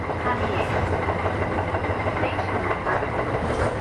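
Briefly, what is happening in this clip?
Kintetsu 1000 series electric train running between stations: steady rumble of wheels on rail with light rail-joint clicks and a faint steady hum.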